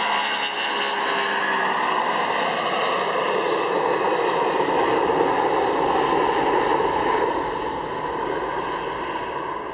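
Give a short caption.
Jet aircraft engine noise: a loud roar with steady whining tones.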